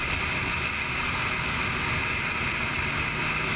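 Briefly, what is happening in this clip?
Motorcycle engine at speed, recorded onboard, under heavy wind noise.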